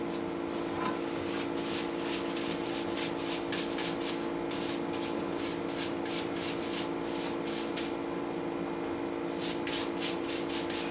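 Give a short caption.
Hand sanding or rasping of a small wooden figure: quick, repeated scratchy strokes in two runs with a short pause between, over a steady hum.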